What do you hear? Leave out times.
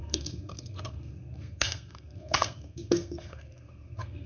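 Clear plastic wrapping crinkling and tearing as it is pulled off small rolls of sticker tape by hand, in many short crackles.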